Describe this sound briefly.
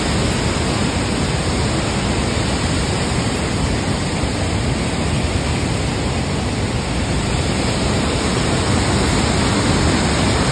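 Waterfall: water falling down a rock face, a loud, steady, even rush.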